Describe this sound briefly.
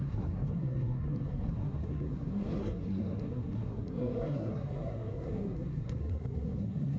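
Dodge Challenger Scat Pack's 392 Hemi V8, heard from inside the cabin.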